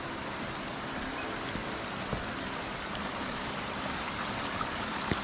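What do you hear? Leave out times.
Shallow, fast river running over rocks: a steady rush of water.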